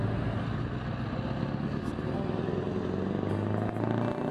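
Scania V8 truck engine running through loud exhaust pipes, a steady low drone as the rig moves slowly, dipping briefly near the end.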